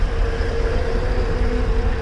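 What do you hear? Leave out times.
Diesel engine of a BharatBenz 4023 truck idling, a steady deep rumble heard inside the cab.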